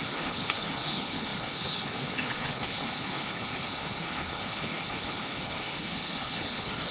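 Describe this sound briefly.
Steady, high-pitched chorus of insects shrilling.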